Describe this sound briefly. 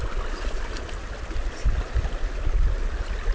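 Shallow mountain river flowing steadily, an even rush of water.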